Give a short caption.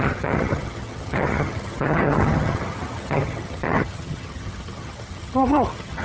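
Gunfire in a shootout.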